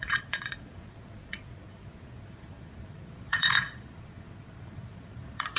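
A metal spoon clinking against a small dish and a plate while strawberry jam is spooned out. There are a few short clinks, the loudest about three and a half seconds in and another pair near the end.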